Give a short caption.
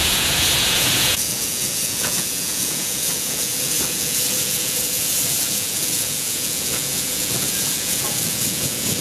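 Bulleid West Country class steam locomotive 34027 'Taw Valley'.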